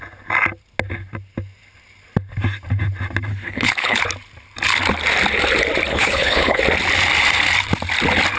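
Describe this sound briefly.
Water splashing against a GoPro on a boat hook as it is dipped in and out of the bow wave of a sailboat under way, in short choppy bursts.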